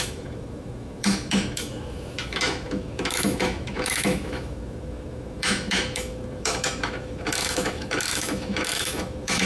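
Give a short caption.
Ratchet head of a socket torque wrench clicking faintly in short runs of a few clicks each, as the aluminium valve cover bolts of a Honda GCV160 engine are tightened.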